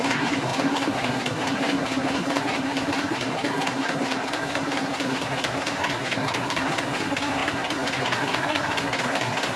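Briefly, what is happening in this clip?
Welltec SecureFold 4150s pressure sealer running at speed (about 15,000 sheets an hour), feeding sheets from its auto-lift tray with a fast, steady mechanical clatter.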